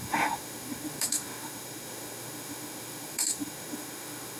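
Two faint double clicks of a computer mouse, about two seconds apart, otherwise near silence.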